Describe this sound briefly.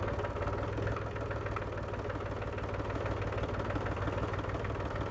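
Diesel tractor engine running steadily with a fast, even pulse.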